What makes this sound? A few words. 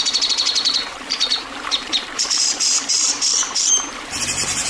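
songbird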